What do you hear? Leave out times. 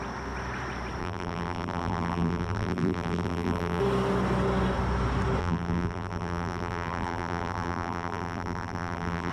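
Road traffic: steady traffic noise.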